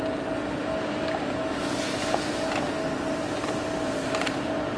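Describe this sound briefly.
Steady machine drone: a constant two-tone hum over an even hiss, with a few faint clicks.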